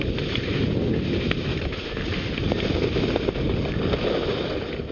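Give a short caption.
Wind buffeting a helmet-mounted camera, with skis sliding over spring snow on a downhill run.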